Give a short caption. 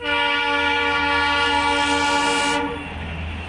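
WDP4 diesel locomotive's horn sounding two long blasts as the train approaches.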